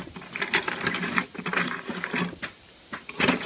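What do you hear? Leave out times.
Plastic building-block toy train being handled and moved on a table.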